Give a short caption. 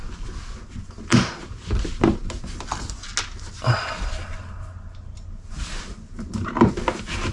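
Knocks and clicks of a wall plate being fitted over a GFCI outlet and screwed on with a screwdriver.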